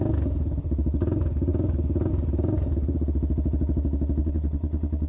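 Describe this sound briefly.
ATV engine idling steadily just after being started.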